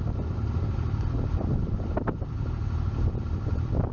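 Wind buffeting the microphone: a steady, loud low rumble with a few brief gusts.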